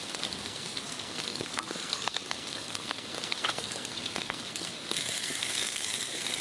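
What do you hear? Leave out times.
Chicken and leek yakitori skewers sizzling and crackling on a small tabletop grill, over a steady hiss of rain.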